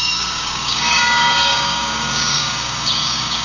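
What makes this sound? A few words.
altar bell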